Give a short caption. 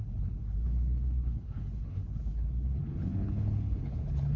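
Ford F-250 Powerstroke V8 turbodiesel running at low speed, heard from inside the cab as a steady low rumble.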